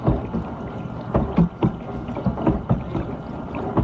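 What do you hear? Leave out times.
GE dishwasher running its wash, the pump humming steadily with a thin steady whine while water from the spray arms splashes irregularly against the racks and dishes.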